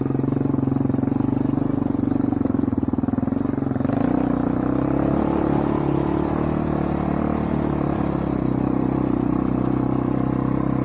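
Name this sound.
ATV engine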